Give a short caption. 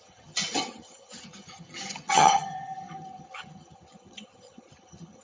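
Spoon stirring maida and water into a paste in a small ceramic bowl, clinking against the bowl.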